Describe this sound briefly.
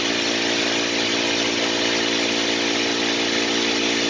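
Steady machine hum with a constant hiss, unchanging throughout.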